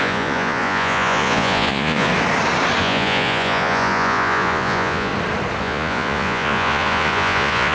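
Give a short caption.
Traffic on a snowy road: vehicles passing one after another, each a slow rise and fall of tyre hiss.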